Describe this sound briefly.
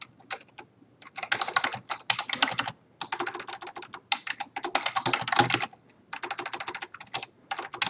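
Computer keyboard being typed on fast, in bursts of rapid keystrokes separated by short pauses.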